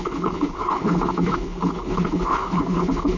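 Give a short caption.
Close-up tackle and hull noise aboard a kayak while a fish is being reeled in: a steady run of small rapid ticks and rubbing from the fishing reel and gear against the hull.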